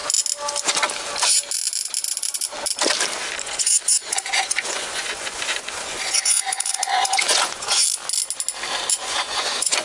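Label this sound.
handling noise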